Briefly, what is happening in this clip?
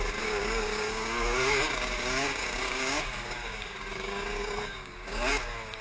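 KTM SX 65's 65cc single-cylinder two-stroke engine under hard riding, its pitch rising and falling over and over as the throttle is opened and closed, heard from a helmet-mounted camera.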